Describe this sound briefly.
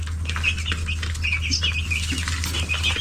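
A flock of 10-day-old broiler chicks peeping continuously, many short high chirps overlapping.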